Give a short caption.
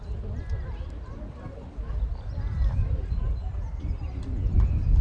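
Wind rumbling on the microphone, with faint distant voices.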